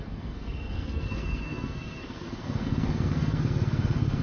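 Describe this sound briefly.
Fully loaded truck on the move.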